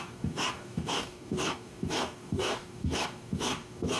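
Skew chisel being stropped on a leather strop charged with compound: a steady run of short rubbing strokes, about two a second, each starting with a light tap.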